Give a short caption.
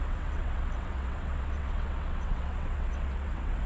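Insects chirring steadily, a thin continuous high buzz, over a steady low rumble.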